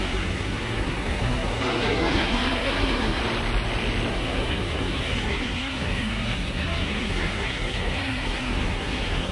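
Small boat's motor running steadily, a low hum over the rush of water.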